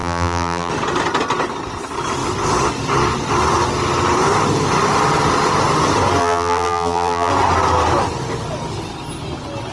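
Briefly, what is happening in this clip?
Heavy loaded multi-axle lorry with its diesel engine running steadily as it crawls around a hairpin.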